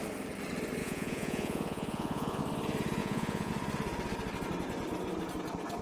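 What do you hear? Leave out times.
Woodland Mills HM-126 portable bandsaw mill running under load, its gasoline engine driving the band blade through a white oak cant in a steady cut.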